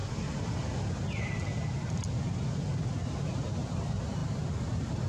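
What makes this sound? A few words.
background noise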